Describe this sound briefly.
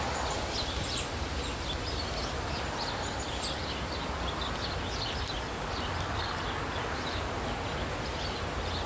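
Wind blowing through trees, a steady rustling hiss, with many short high chirps scattered throughout.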